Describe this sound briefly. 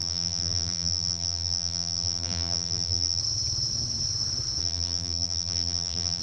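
A steady, unbroken high-pitched drone of insects.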